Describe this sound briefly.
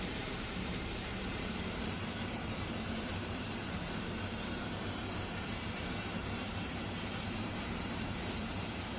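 Jeweler's gas torch flame hissing steadily as it heats a silver cane cap, with a faint low hum beneath.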